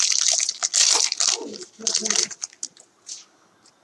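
Foil trading card pack wrapper crinkling and tearing as it is opened, dense for the first second and a half, then a few light clicks of the cards being handled that die away by about three seconds in.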